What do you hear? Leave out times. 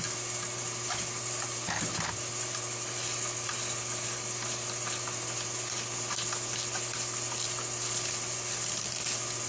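Light clicks and taps of small metal carburetor parts and screws being handled and fitted during reassembly.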